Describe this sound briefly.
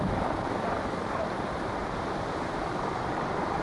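Search-and-rescue helicopter flying low and close.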